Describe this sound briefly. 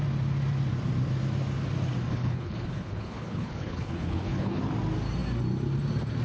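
Motor vehicle engine running steadily and close.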